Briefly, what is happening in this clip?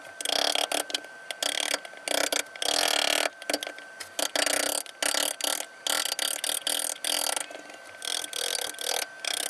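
Hand tools scraping the edge of a cypress board: a chisel paring in short, uneven strokes.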